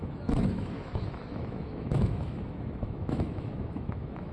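Aerial fireworks shells bursting: three loud booms spaced a second or two apart, with fainter crackles between them, over a steady rushing background noise.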